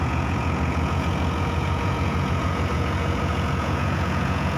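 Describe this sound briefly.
Massey Ferguson 240 tractor's diesel engine running at a steady, unchanging speed, with a steady whine of driven machinery, likely the wheat thresher, sounding above the engine note.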